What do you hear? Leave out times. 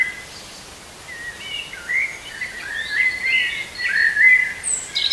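Songbirds singing.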